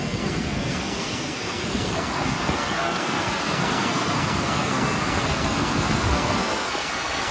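Steady rushing of water pouring through a concrete dam spillway into churning white water below.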